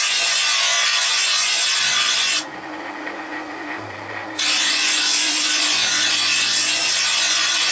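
Bench grinder's abrasive wheel grinding a spring-steel sword blade: a loud, steady hiss of steel on the wheel. The blade comes off the wheel about two and a half seconds in, and the grinding starts again about two seconds later.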